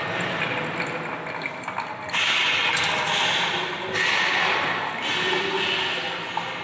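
Liquid being poured from a metal bowl into a filter funnel and trickling into a glass beaker, with two louder stretches of noise about two and a half and four and a half seconds in.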